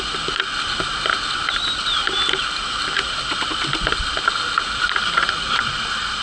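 Bush ambience: a steady high-pitched drone of insects, with many short sharp clicks and brief bird chirps scattered through it.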